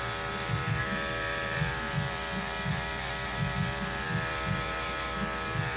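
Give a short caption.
Corded electric dog grooming clippers running steadily with a constant hum as they cut through matted fur on a dog's front leg, with irregular low thuds beneath.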